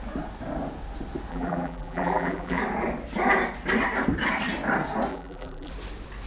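Dogs growling and barking, with a run of about six short barks between one and a half and five seconds in.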